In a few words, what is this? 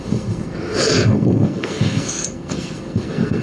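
handling noise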